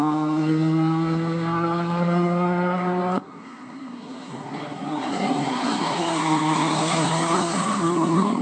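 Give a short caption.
Subaru Impreza rally cars' turbocharged flat-four engines at full stage pace, in a run of short clips. The revs climb and drop quickly through gear changes and throttle lifts, and one car swells in as it approaches.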